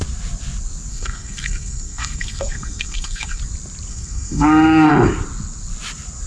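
A single loud animal call, lasting under a second, a little over halfway through, over a steady high hiss and faint scattered clicks.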